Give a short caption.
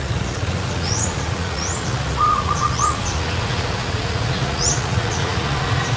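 Zebra dove (Geopelia striata) calling.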